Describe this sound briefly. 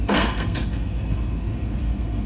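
Spring clamps and a small glued wooden frame being handled and set down on a wooden workbench.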